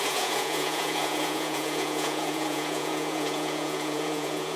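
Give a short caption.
Single-serve personal blender running steadily, blending a shake of ice, milk and protein powder: a continuous motor hum.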